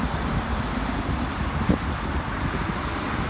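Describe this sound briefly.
Wind buffeting the microphone in uneven gusts over a steady wash of road traffic noise.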